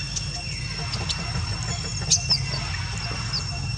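Outdoor ambience: a steady, high-pitched insect drone over a low hum, with a few brief high chirps a little past halfway and another near the end.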